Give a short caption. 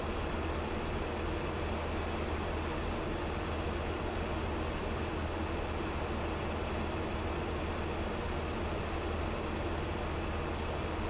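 Steady cockpit noise of a Boeing 737-900 in its climb after takeoff: airflow and engine noise over a deep, even hum.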